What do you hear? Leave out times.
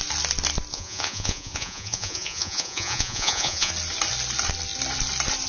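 Peanuts, chana dal and green chillies sizzling in hot oil in a kadai while a spatula stirs them, scraping and clicking against the pan throughout.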